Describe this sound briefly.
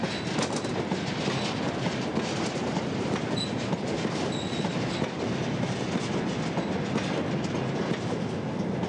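Freight train hauled by an NER Class T2 0-8-0 steam locomotive rolling past, its goods wagons' wheels clattering over the rail joints in a dense stream of clicks.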